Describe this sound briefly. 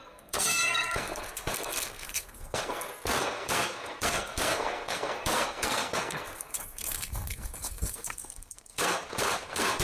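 Tanfoglio Stock 2 pistol firing rapid strings of shots, mostly in quick pairs, with short breaks between strings.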